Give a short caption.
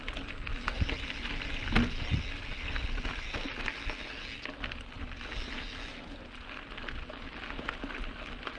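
Mountain bike rolling along a dirt singletrack: tyres crunching and crackling over loose gravel and grit, with scattered sharp clicks and rattles from the bike, and a gusty low rumble of wind on the microphone.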